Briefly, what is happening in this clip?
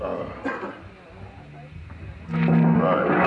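Shouting and yelling voices in a small club.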